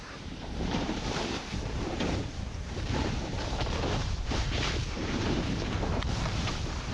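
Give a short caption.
Wind rushing over the microphone together with a snowboard's base and edges scraping and hissing through chopped-up snow at speed.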